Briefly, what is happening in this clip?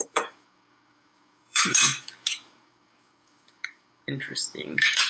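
Small stainless-steel espresso-machine parts clinking and rattling against each other as they are unpacked and handled.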